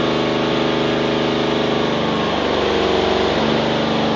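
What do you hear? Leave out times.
An engine running steadily.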